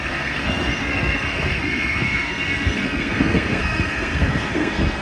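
A train running past on the tracks: a steady rumble with a faint whine over it.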